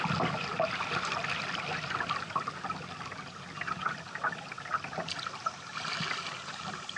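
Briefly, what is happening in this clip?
Water trickling and lapping against the plastic hull of a kayak moving across a lake, with small irregular splashes from paddling.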